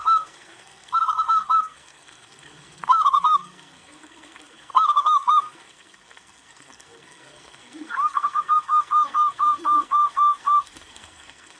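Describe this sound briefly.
Local zebra dove (perkutut) cooing in six phrases of quick, clipped repeated notes.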